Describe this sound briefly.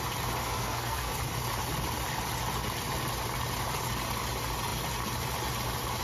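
Koi splashing and slurping at the pond surface as they feed on floating pellets, over a steady low hum.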